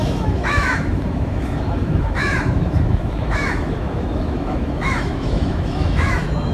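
A crow cawing five times, the caws a second or more apart, over a steady low background rumble.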